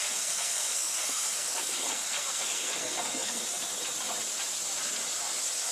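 Polish Tkt48 steam tank locomotive venting steam, a loud steady hiss.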